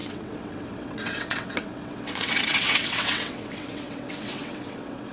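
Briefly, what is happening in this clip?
Glossy plastic protective film being peeled off the dry film solder mask on a circuit board.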